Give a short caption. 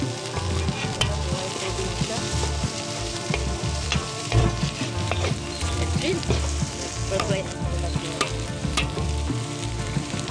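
Sautéing in oil in a large steel wok: a steady sizzle with the metal spatula clicking and scraping against the pan.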